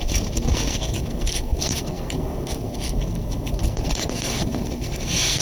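Soft rustling and scattered small clicks from a hand-held phone camera being moved about and steps in grass, over a low rumble; one sharp click about one and a half seconds in.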